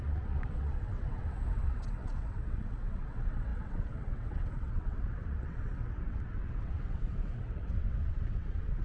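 Steady outdoor background noise: a low rumble with a hiss above it and no distinct events.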